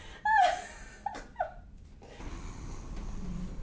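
Laughter tailing off into a few short breathy gasps, then quiet room tone.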